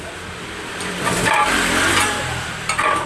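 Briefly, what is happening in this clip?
Hammer striking the old bench's steel frame and bolts.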